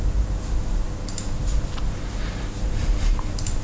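A few faint computer mouse clicks, scattered singly and in pairs, over a low steady electrical hum.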